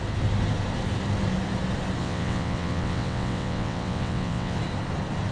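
Steady outdoor traffic and vehicle rumble, with a constant low hum underneath.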